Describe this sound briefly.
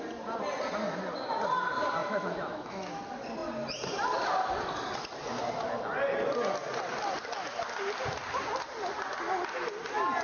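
Many people talking at once in a large hall, with the sharp pops of badminton racquets hitting a shuttlecock scattered through the chatter.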